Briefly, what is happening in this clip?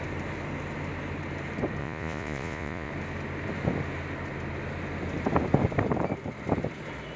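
Engine of a heavy vehicle droning steadily under road noise, heard from inside the cab while driving. Knocks and rattles come now and then.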